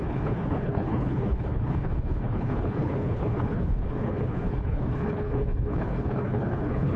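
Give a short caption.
Boeing 777 jet engines giving a steady, loud roar.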